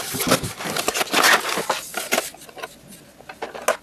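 Toy packaging being opened by hand: crinkling, tearing and sharp clicks, loudest about one and a half seconds in, quieter after that with two clicks near the end.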